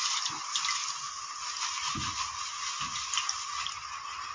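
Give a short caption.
A stick stirring flour into water in a small metal camping pot: wet squishing and sloshing, with occasional light clicks of the stick against the pot, over a steady hiss.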